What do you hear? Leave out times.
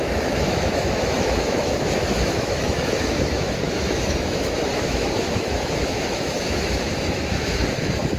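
Freight train of tank wagons hauled by an electric locomotive rolling past close by.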